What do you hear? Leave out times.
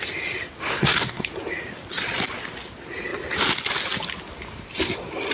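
Footsteps crunching through dry leaf litter and undergrowth, with rustling of leaves and clothing and gear knocking close to the microphone, in irregular crackles and swells.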